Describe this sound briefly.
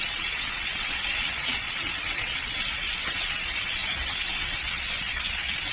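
Pieces of scad fish frying in hot oil in a pan: a steady, even sizzle.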